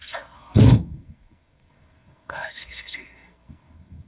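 A short spoken "uh" about a second in, with a knock-like onset, then a brief faint breathy, whisper-like sound in the second half.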